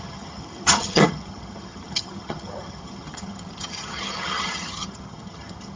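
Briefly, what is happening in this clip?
An arrow shot from a bow: a sharp snap of the string.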